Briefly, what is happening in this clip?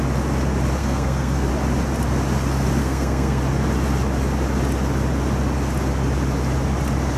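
River cruise boat underway: a steady engine drone with the rush of water and wind.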